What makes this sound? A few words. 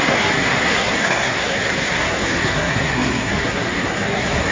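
ocean surf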